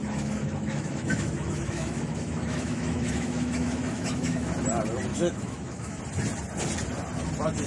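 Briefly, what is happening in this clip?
A Philtranco coach's diesel engine running as the bus drives at highway speed, heard from inside the driver's cab. The engine note rises and falls as the speed changes.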